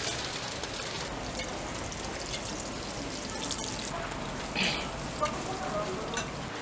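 Hotteok (Korean sweet pancakes) frying in shallow oil on a flat steel griddle, a steady sizzle. A metal spatula clicks and scrapes against the griddle as the pancakes are turned, the sharpest click about four and a half seconds in.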